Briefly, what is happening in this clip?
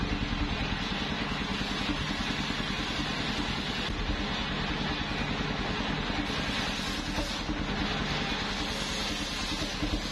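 Engine of a homemade truck-mounted circular sawmill running steadily under load while the large circular blade rips planks fed through it. The blade's cutting hiss rises over a few stretches.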